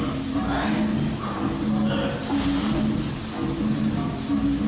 Ein Bild macht durch, Der Kanal, Weisestr. 59
Die Maler während der Entstehungsphase des Triptychons, Freitag nacht, im Kanal, Prozessgalerie.
Deutschland, European Union